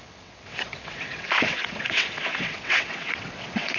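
Footsteps: a handful of irregular steps, with the loudest about one and a half seconds in.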